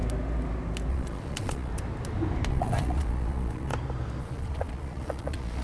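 Kindling crackling in a small lit wood-burning stove: irregular sharp pops and ticks over a low rumble that fades near the end.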